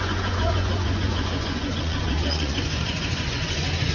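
An engine idling steadily, a low even hum that does not change.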